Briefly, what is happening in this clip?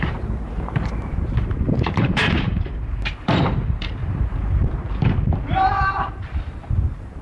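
A football being kicked.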